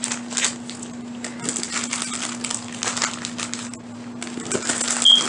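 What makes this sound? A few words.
plastic packaging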